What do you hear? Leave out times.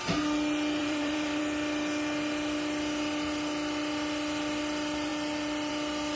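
Hydraulic power unit of a vertical textile baler running with a steady machine hum.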